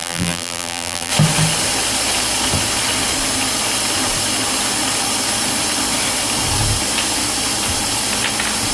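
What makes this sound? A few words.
faucet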